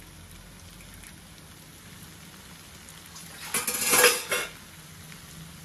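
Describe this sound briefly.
Noodles frying quietly in a non-stick wok.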